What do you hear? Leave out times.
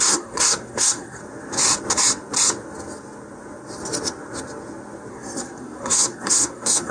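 Medium-grit sandpaper on a wooden sanding block rubbed back and forth along the edge of a thin wooden fin, rounding the edge.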